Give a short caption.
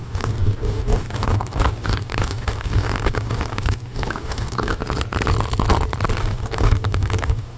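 A small twisted-wire bristle brush rubbed and scraped directly on a foam-covered microphone, giving a continuous close scratchy rustle over a low rumble from contact with the mic.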